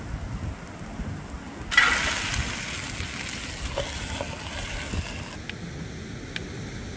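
Whole octopus frying in a hot skillet: a sudden sizzle about two seconds in as it goes back into the pan after turning, fading over a few seconds. Then wind and ocean surf.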